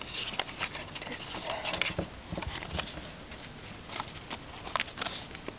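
Sheet of paper being folded and creased by hand: scattered crisp crackles and rustles, with a few sharper ticks about two seconds in and again around five seconds.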